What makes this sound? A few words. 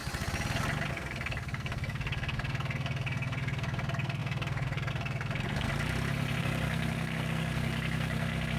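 tractor engine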